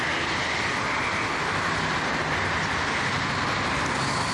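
Steady rushing background noise with a faint low hum underneath, even throughout.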